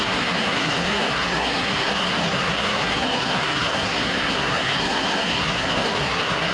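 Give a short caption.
Steady rain, with a stream of rainwater pouring from a plastic downpipe and splashing onto the lid of a large water-storage jar: an even, unbroken rushing and splashing.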